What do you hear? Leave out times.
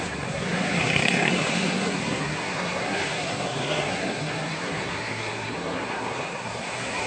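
Road traffic: a steady wash of passing vehicles whose engines and tyres rise and fall.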